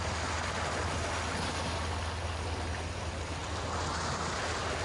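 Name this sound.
waves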